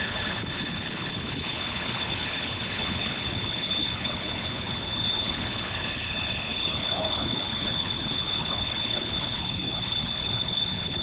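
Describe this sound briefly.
Freight cars rolling past on a sharp curve: steel wheel flanges squealing against the rail in several steady high tones.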